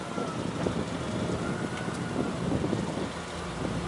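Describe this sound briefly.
Propane-powered Yale Veracitor 60VX forklift engine running as the truck drives and manoeuvres, its pitch rising and falling with the throttle.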